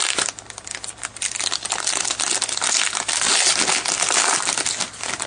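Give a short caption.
Foil-and-plastic wrapper of a hockey card pack crinkling and crackling as it is torn open by hand.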